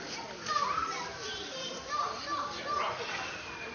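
Background hubbub of children's voices, with several short, high calls and shouts, loudest about a second in.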